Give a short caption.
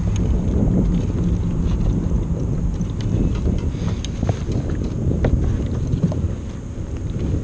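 Wind on the microphone and water lapping at a kayak hull, a steady low rumble.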